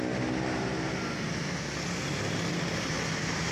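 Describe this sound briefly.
Road traffic of motor scooters and the occasional car passing close by.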